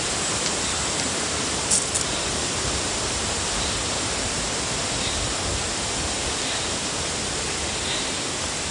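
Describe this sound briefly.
Steady rushing noise of flowing water, like a stream.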